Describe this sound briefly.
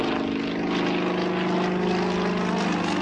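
Yakovlev Yak-55M aerobatic plane's M-14P nine-cylinder radial engine and propeller running hard through an aerobatic display.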